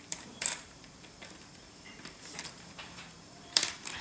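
A marker being handled and stroked on paper: faint scratching with two sharper clicks, one about a second in and one near the end.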